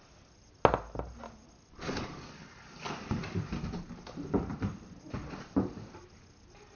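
Handling noise as a pair of plastic Camoplast snowmobile skis is pulled from a cardboard box and set on a wooden floor: a sharp knock about half a second in, then scattered rustling, scraping and lighter knocks.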